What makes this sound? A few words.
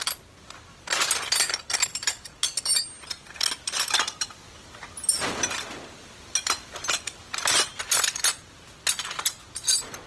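hand tools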